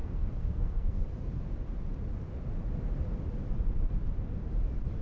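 Wind buffeting an outdoor microphone: a loud, uneven low rumble.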